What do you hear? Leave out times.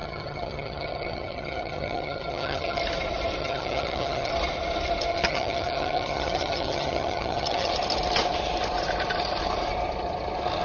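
Sound decoder in an O gauge model Class 08 diesel shunter playing the locomotive's diesel engine sound through its small onboard speaker as it runs.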